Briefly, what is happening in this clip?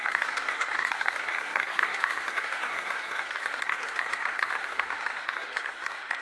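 Audience applause in a church.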